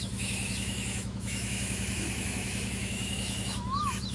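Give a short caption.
Aerosol spray-paint can hissing in short bursts and longer sprays as red paint goes onto a tractor wheel rim.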